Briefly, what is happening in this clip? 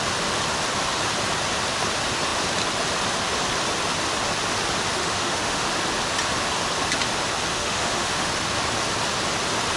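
Mountain river water rushing steadily over rocks.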